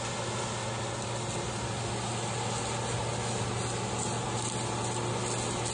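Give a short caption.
Large tractor diesel engine running steadily under load, a continuous low drone with a steady hum.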